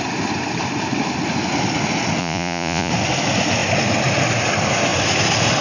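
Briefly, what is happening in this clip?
Large volume of seawater gushing from a vertical axial flow pump's discharge pipe and churning in a concrete basin.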